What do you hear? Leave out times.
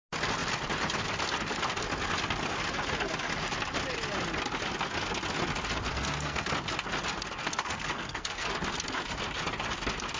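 Heavy rain falling on window glass: a dense, steady hiss full of fine, crackling drop hits, which cuts in abruptly just after a brief gap.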